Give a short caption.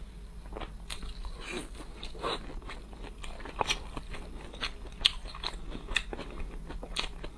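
A person biting and chewing crispy, crumb-coated fried food.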